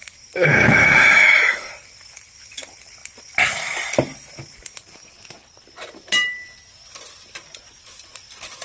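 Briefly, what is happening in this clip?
Beef omasum sizzling on a wire grill over a charcoal shichirin.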